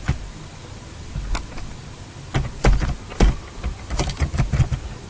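Typing on a computer keyboard: scattered key clicks at an uneven pace.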